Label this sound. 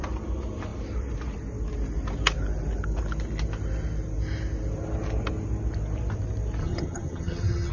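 footsteps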